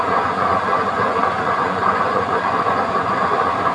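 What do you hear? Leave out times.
Small electric centrifugal blower fan whirring steadily as it forces air into a burning DIY waste-oil stove, together with the rush of the flame. A few faint ticks are heard along the way.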